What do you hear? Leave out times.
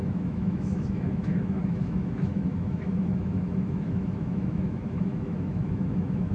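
A steady low rumble with a constant hum.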